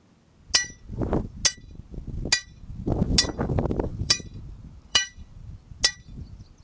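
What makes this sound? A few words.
hammer on drill rod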